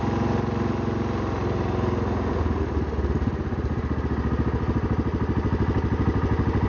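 Kohler K321 single-cylinder engine of a 1978 Wheel Horse C-141 tractor running, then slowing about two and a half seconds in to a steady idle with evenly spaced firing pulses. It idles pretty good.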